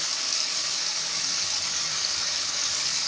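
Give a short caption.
Goat meat and spice paste sizzling steadily in hot oil in a pan, the meat being fried down (kosha) with a little water and salt.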